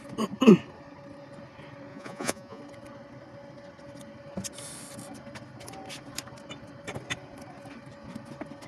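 Small clicks and rustles of hands handling a three-cell 18650 lithium-ion battery pack and bending its nickel connecting strips, with a brief squeak falling in pitch about half a second in, over a faint steady hum.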